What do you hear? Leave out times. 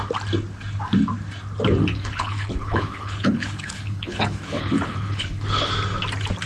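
Small wavelets lapping and sloshing irregularly against a small boat's hull, with a steady low hum underneath.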